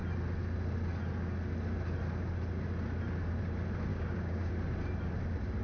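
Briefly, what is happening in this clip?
International small square baler running steadily behind a tractor, its pickup and baling mechanism taking in grass hay over the tractor engine's steady low hum.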